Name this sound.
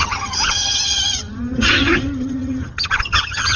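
otter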